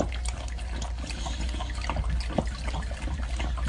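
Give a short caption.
A dog lapping milk from a metal bowl.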